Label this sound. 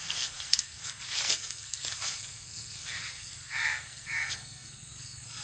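crow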